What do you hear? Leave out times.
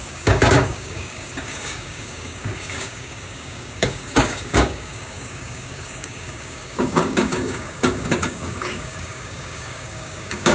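Kakiage simmering in sauce in a small frying pan over a gas burner, with a steady bubbling hiss.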